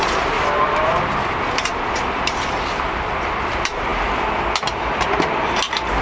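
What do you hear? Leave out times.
Metal tongs clicking and scraping against a stainless steel mixing bowl as shredded cabbage is tossed with egg, against a steady street background with voices.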